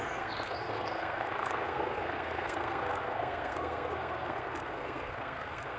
Bute Park, Cardiff - Walking Through Bute Park, Cardiff
Walking through Bute Park, Cardiff, 4.45pm, Saturday 26th March 2011. On my way back to the hotel I was staying at from RWCMD.
The Police helicopter is patrolling the area as the Wales versus England football European Championship qualifying match draws to a close at the nearby Millennium Stadium. (England won 2-0)...I have a squeaky bag over my shoulder!